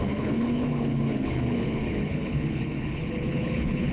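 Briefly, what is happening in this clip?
Mercury Marine engines of a Motion Powerboats 43GT catamaran running at speed over open ocean, a steady engine drone over rushing wind and water noise.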